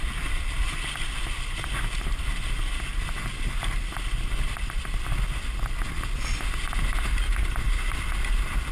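Dog sled gliding over packed snow: a steady low rumble of the runners on the trail, with wind on the microphone and scattered light clicks.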